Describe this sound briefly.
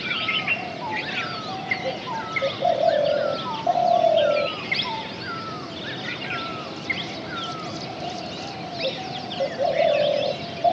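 Several wild birds calling in forest.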